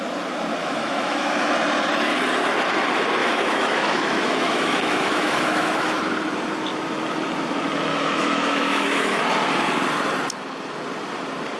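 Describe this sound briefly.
Road traffic: vehicles passing on a nearby road.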